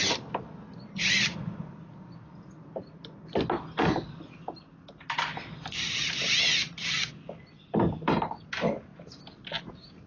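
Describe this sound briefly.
Cordless drill backing screws out of a PVC splash rail on a boat hull, running in short bursts.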